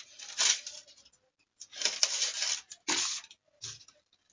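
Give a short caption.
Kitchen knife slicing a sesame-coated til-mawa roll into pieces on crinkled aluminium foil. It makes a series of short scraping, crackling strokes, one per slice, as the blade cuts through the sesame crust and presses into the foil.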